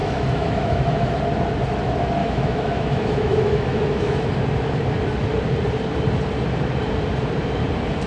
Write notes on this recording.
San Francisco, Embarcadero Bart station, taking subway towards the West Oakland Bart Station, under the San Franciscan bay